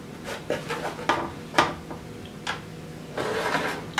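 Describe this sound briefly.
Turkey wings being set and shifted in a metal baking pan: a run of light knocks and clatters.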